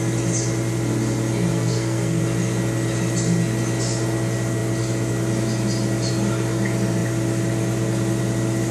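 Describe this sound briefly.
Steady electrical hum of running reef-aquarium equipment such as pumps, several constant tones over a faint hiss.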